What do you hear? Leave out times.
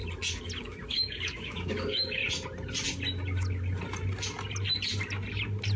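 Budgerigars chirping and chattering in quick, irregular short calls.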